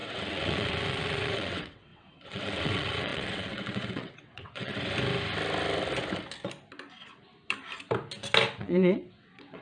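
Industrial flat-bed sewing machine stitching piping along a fabric sleeve edge in three runs of about two seconds each, with short pauses between. After that come only clicks and fabric-handling noises.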